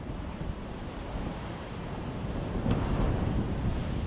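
Sea waves washing in against a rocky shore, with wind buffeting the microphone. A wave surges louder about two and a half seconds in.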